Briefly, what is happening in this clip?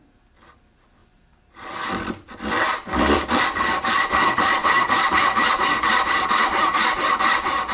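Backsaw cutting down a line in a board held in a bench vise, sawing the pins of a through dovetail joint.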